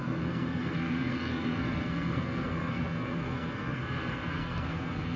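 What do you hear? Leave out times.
Airbus A319-115 corporate jet's twin CFM56 turbofan engines running at idle thrust as it taxis: a steady low hum with a hiss above it.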